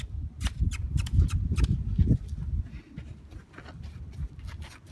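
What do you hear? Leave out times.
Footsteps crunching on loose arena sand, a quick irregular run of short crunches.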